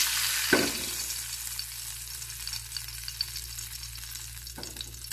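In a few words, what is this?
frying fish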